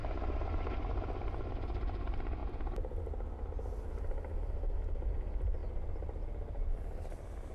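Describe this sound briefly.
Sikorsky S-92A helicopters running loud, with a steady low rotor hum under turbine noise.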